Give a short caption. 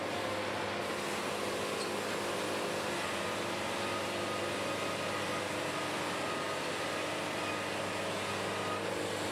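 Band sawmill running under load as its blade cuts along a rainbow poplar log: a steady, loud machine drone with an even pitch.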